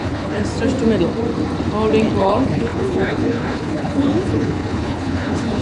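Water lapping and splashing in an indoor swimming pool as a person's legs are moved through it, with brief indistinct voices.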